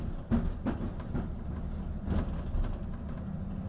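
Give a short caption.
Hino RG coach's engine and road noise heard from inside the cabin while driving: a steady low rumble.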